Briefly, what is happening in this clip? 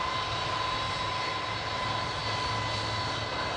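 Boeing 747-200 freighter's four jet engines running at high power as it rolls down the runway on its takeoff run: continuous jet noise with a high whine.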